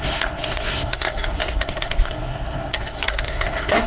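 Spray paint can of white paint hissing for about a second, then sputtering in short spits and clicks from a poorly working nozzle, which flicks the paint out as specks rather than a fine mist.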